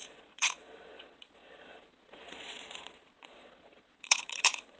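BBs being loaded into a plastic BB gun's magazine by hand: sharp small clicks and rattles, a couple of single clicks at first and a quick run of clicks near the end, with rustling of handling in between.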